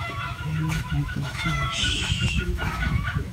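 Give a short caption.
Chickens clucking.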